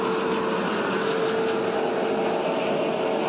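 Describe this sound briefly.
Electric air blower running with a loud, steady rush and a constant hum.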